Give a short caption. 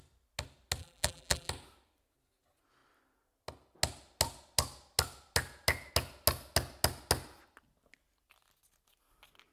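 Hammer driving nails into the wooden frame of a beehive floor.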